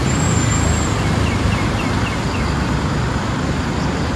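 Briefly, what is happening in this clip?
Road traffic: cars and vans passing on the road, a steady low rumble.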